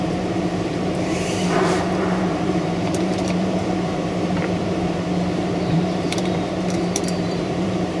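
Steady mechanical hum of a cooling unit running, with a constant low drone, plus a few faint light clicks.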